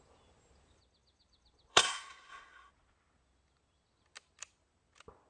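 A single shot from a Glenfield Model 25 .22 rimfire bolt-action rifle: one sharp, loud crack with a short trailing echo. About two seconds later come five quick metallic clicks as the bolt is worked.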